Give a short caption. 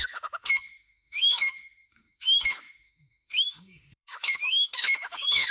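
Grey francolins calling loudly.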